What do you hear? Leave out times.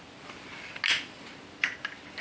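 Metal clicks and scrapes of a special wrench turning the top nut of a cream separator's aluminium bowl, tightening it down to the stop.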